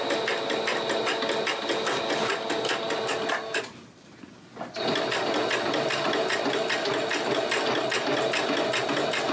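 Electric sewing machine stitching cloth, a rapid even clatter of stitches over a steady motor whine. It stops for about a second around four seconds in, then runs on.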